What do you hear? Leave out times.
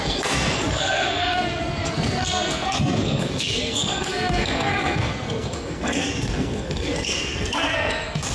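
Badminton doubles rally in a large hall: sharp smacks of rackets hitting the shuttlecock and players' footfalls on the court, irregularly spaced. People's voices talk and call out through most of it.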